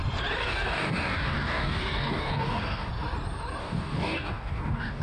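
Electric RC truck's motor whining as the truck drives off across the grass, getting slightly fainter as it pulls away.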